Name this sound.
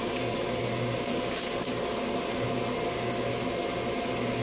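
appliance motor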